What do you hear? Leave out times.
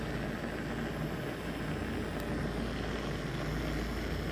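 Small electric motor in the base of an AIDEK electric shaker bottle running steadily, spinning its mixing blade and churning a protein shake. A low hum that stays even throughout.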